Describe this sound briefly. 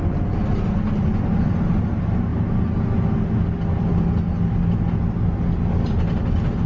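Diesel city bus engine running as the bus drives along, heard from inside the cabin, with occasional clicks and rattles.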